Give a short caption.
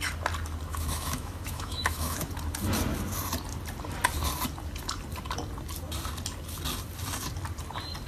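A fluffy white dog biting and chewing a slice of watermelon: irregular wet crunches and clicks of the rind and flesh, over a faint steady low hum.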